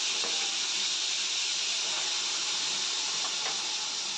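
Loud, steady sizzling of yakhni (mutton stock) hitting hot oil with whole cloves and cardamom in a steel cooking pot, with a couple of faint knocks.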